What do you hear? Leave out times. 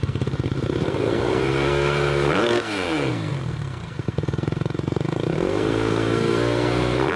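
2020 Kawasaki KX250's four-stroke single-cylinder engine running through a Dr. D NS-4 exhaust with stainless header and aluminium muffler.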